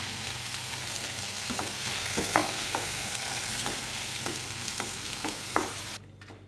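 Freshly added chopped tomatoes sizzling in hot oil in a metal kadai as they start to fry, stirred with a wooden spatula that knocks against the pan a number of times. The sizzle cuts off suddenly near the end.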